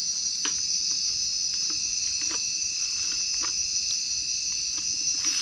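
Steady night chorus of crickets and other insects: a continuous high trill, with a few faint clicks scattered through it.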